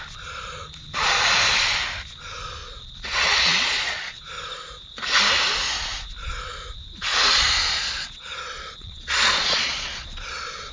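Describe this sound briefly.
A person blowing up an inflatable sleeping mat by mouth.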